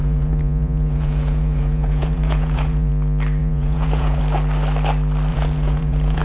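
Steady electrical hum made of several fixed tones, the loudest thing throughout, with faint rustling and crinkling of plastic packaging as items are pulled out of a bubble mailer.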